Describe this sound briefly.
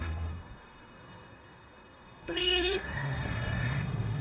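Street traffic: road vehicles rumbling steadily.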